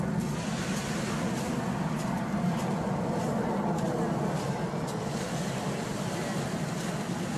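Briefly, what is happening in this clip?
Red Arrows BAE Hawk T1 jets flying overhead in formation, their turbofan engines giving a steady jet noise.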